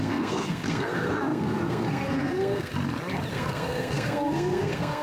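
Lions growling without a break, with a couple of rising calls about two and four seconds in.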